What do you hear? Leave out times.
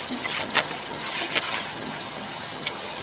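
Insects chirping in a steady summer chorus.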